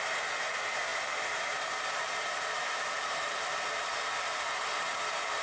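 Handheld hairdryer running steadily on one setting: an even rush of blown air with a faint high whine.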